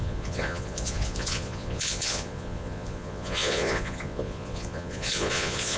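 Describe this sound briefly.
Close-miked eating: several short sucking and biting noises with soft chewing between, as shellfish is eaten straight from the shell.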